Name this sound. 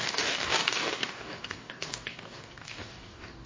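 chip bag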